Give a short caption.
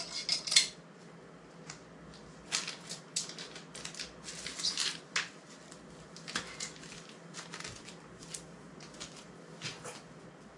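Metal camera-mount parts of a YC Onion Nut Q1 quick-release system clicking and clinking as they are handled and fitted together.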